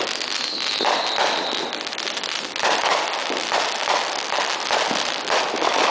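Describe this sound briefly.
Fireworks going off in the sky: a run of sharp bangs and crackling.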